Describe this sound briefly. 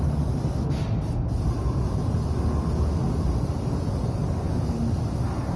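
Paint spray gun spraying steel work in a spray booth.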